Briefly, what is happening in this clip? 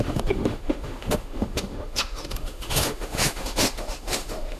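Close-miked biting and chewing of crunchy chocolate sticks: many sharp, irregular crunches as the sticks are bitten off and chewed.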